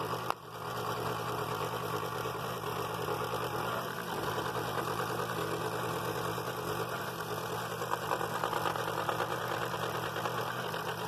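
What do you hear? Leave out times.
Scroll saw running steadily, its reciprocating blade cutting through a wood blank as the piece is guided by hand; a steady motor hum under the cutting noise.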